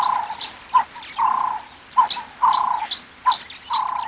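Birds calling in a repeated phrase about every second and a quarter, four times over. Each phrase is a short clipped note, then a longer held note, with quick rising high whistles over them.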